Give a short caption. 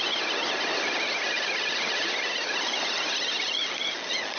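Spinning reel being cranked while reeling in a small goby, with a steady squeaking whir, over a steady wash of noise from the sea.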